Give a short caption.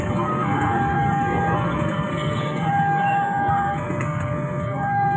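Railway level-crossing warning alarm sounding as a train approaches.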